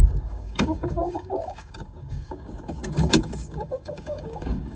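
A loud knock at the start and a few sharp clicks, with soft low clucking from hens settled on their roost in between.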